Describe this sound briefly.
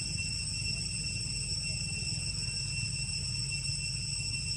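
Steady insect chorus of unbroken high-pitched tones at several pitches at once, over a low continuous rumble.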